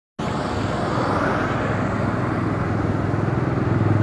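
Motorcycle engine running steadily on the move, mixed with a constant rush of air and road noise; the sound cuts in about half a second in.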